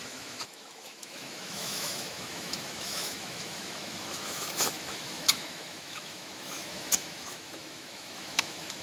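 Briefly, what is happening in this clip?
A person eating by hand, with sharp, irregular mouth smacks and clicks from chewing over a steady background hiss.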